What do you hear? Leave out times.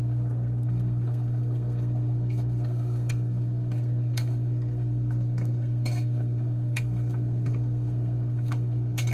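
A steady low hum, with scattered light clinks of a metal ladle against a cooking pot of pork-bone and cabbage soup.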